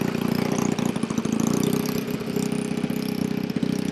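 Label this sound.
model airplane engine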